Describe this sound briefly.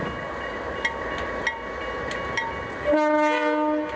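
A light-engine consist of GE diesel locomotives, led by a C44-9W, pulls slowly past with a steady engine rumble while a grade-crossing bell dings evenly.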